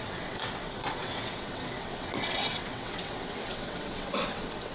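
Metal spoon stirring syrup in a small stainless-steel saucepan on the stove, clinking sharply against the pot a few times, the loudest about four seconds in, over a faint steady sizzle of the hot syrup.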